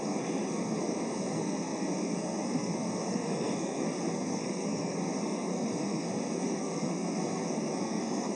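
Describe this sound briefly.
Steady hiss of background noise from the live-stream audio.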